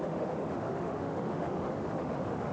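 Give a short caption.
Rocket engines firing at liftoff: a loud, steady, dense rumble that holds at the same level without letting up.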